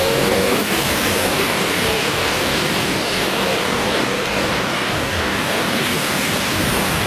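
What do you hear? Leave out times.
Traffic driving through deep flood water on a highway: a steady rush of tyres splashing and engines running, with abrupt shifts where the footage is cut.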